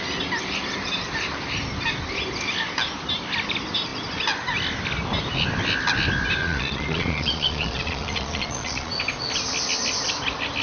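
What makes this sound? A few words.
songbirds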